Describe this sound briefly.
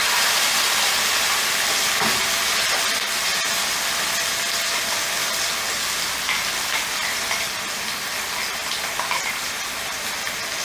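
Ground masala paste sizzling in hot oil in a non-stick pan as it is scraped in from a steel bowl and stirred with a wooden spatula.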